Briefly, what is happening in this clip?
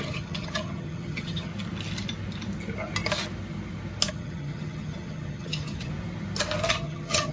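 A metal spoon clinking and scraping against a non-stick pan as cooked mussels and clams are scooped out, with shells clattering, in irregular sharp clinks over a steady low hum.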